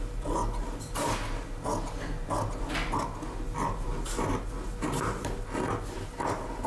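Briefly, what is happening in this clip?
Paper dress pattern being handled and worked on: irregular rustling, scraping and light knocks of paper and drafting tools.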